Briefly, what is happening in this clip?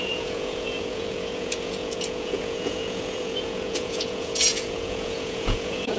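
Scattered light clicks and taps from a utility knife, a steel ruler and foam-board pieces being handled and set down, over a steady hum.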